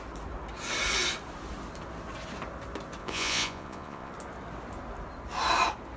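Three short rasping hisses about two and a half seconds apart from a boulderer working through hard moves near the top of a rock boulder.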